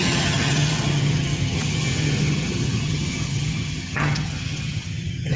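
Hum and hiss of a passing motor vehicle, fading steadily away. A single sharp click about three and a half seconds in.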